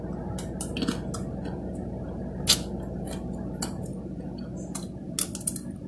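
Biting and chewing a chocolate-dipped Dairy Queen Dilly Bar: the hard chocolate shell cracks and crunches in scattered, irregular sharp crackles, over a faint steady hum.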